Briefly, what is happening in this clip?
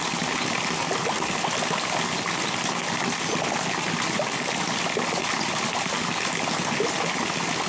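River water running and trickling steadily, with many small drips and splashes.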